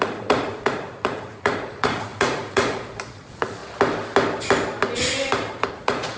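A quick, uneven series of sharp knocks, about three a second, with a brief scraping sound about four and a half seconds in.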